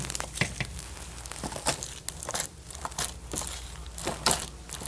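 Jelly cube slime, clear glue slime with chopped sponge pieces, being squeezed and kneaded by hand: faint, irregular crackles, pops and squishes, the sharpest right at the start.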